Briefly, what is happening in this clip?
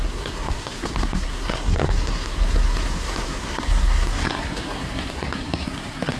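Steady rain falling.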